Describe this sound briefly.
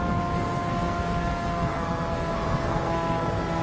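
Brushless electric motor and propeller of a TBS Caipirinha flying wing, heard from its onboard camera over loud wind rush.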